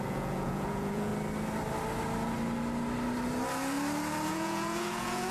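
Supercharged V8 of a sixth-generation Camaro ZL1 heard from inside the cabin, pulling in gear, its pitch rising steadily under acceleration, with a brief hitch about three and a half seconds in before it keeps climbing.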